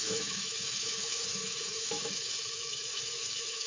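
Onions, garlic, tomatoes and green chillies sizzling in hot oil in a pan, with a steady hiss while being stirred; the stirring strokes die down a little over two seconds in.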